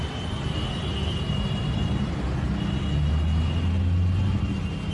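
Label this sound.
traffic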